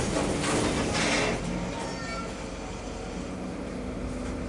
venezia vaporetto linea 2
vaporetto zattere -> palanca